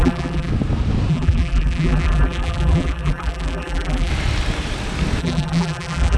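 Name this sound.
wind noise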